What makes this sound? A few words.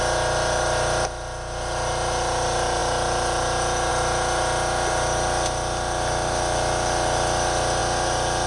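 air blow gun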